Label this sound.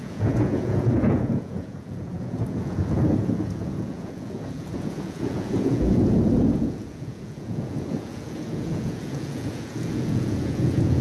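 thunder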